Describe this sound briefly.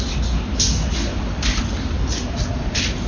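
Irregular rustles and soft knocks from a handheld phone being moved around, over a steady low hum.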